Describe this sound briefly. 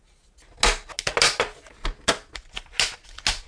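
Hard plastic toy playset parts clicking and knocking as they are handled and fitted together.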